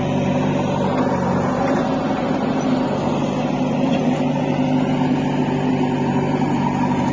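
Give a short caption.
Tractor diesel engine idling steadily.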